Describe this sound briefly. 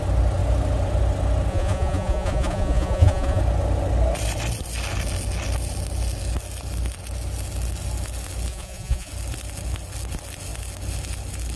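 An engine drones steadily.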